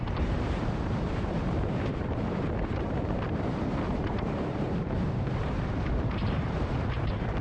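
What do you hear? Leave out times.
Loud, steady wind rushing over the microphone of a camera riding along on a bicycle at speed.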